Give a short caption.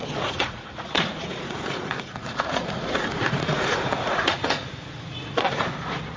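Skateboard rolling on pavement and smooth floors, broken by sharp clacks of the tail popping and the board landing during flatground tricks.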